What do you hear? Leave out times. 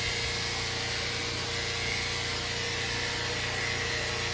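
Electric horse clippers running steadily, a continuous motor hum with a high buzz as the blades cut through a horse's coat.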